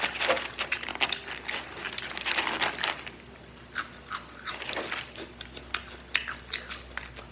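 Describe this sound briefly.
Close-miked biting and chewing of crispy-coated fried chicken.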